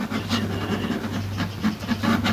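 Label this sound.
pen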